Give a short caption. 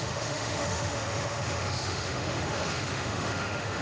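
Freight cars of a Norfolk Southern manifest train rolling past: a steady rumble of steel wheels on the rails.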